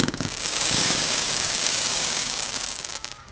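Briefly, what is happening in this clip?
Lesli Turbo Steak 70-shot firework battery firing.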